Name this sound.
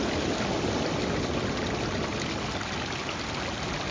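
waves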